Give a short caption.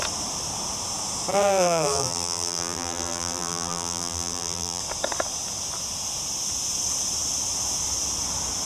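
Steady roadside noise of wind and passing traffic beside a highway.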